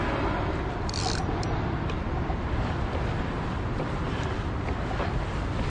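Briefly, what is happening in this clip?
Fishing reel working against a hooked striped bass, its gears and drag clicking in short bursts now and then, over a steady low rumble.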